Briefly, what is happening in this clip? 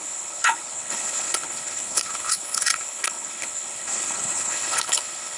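Eggshells being cracked against a knife blade and a small metal bowl: a string of sharp, irregular clicks and taps. Under them runs a steady high insect drone.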